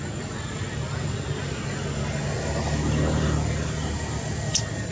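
A passing engine: a low motor hum that grows louder around the middle and then fades.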